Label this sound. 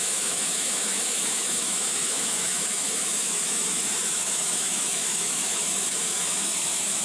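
waterfall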